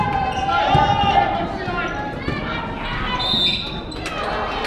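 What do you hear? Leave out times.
A basketball is dribbled on a hardwood gym floor during play, the bounces echoing in the large hall, with voices calling out over it.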